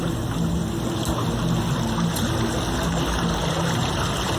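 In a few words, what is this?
sea water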